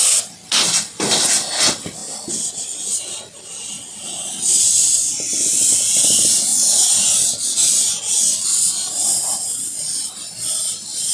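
Marker pen squeaking and rubbing faintly on a whiteboard in irregular strokes while drawing lines, with a sharp click about half a second in.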